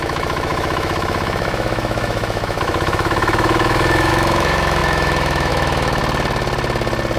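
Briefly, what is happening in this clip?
Single-cylinder diesel engine of a walk-behind tractor, just started and running after repair.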